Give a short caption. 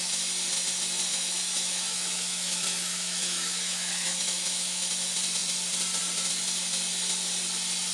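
Belt grinder running with a steady hum while a steel knife blade is ground against its abrasive belt.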